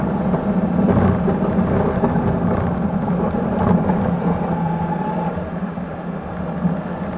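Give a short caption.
A 1996 Suzuki Carry mini truck's small three-cylinder engine running steadily under load as the truck pushes snow with a front plow.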